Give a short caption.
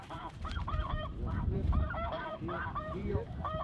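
Snow geese calling.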